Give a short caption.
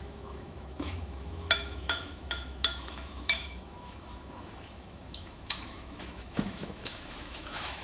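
Eating sounds: a wooden spoon knocking and scraping in a bowl of rice and stew, with chewing between the strokes.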